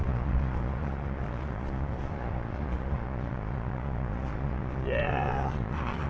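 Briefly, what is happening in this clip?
A pit bull–rottweiler mix dog panting hard, worn out from chasing a ball in the heat, over a steady rushing noise.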